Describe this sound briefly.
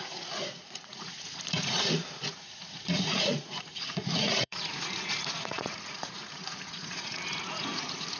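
Chicken masala sizzling and bubbling in a large aluminium biryani pot.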